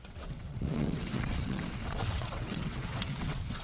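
Wind buffeting the microphone: an irregular low rumble that gets louder about a second in.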